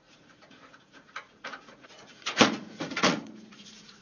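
Thumb screws being undone with small clicks, then the Phanteks NV9 case's top panel lifted free with two clunks about two and a half and three seconds in.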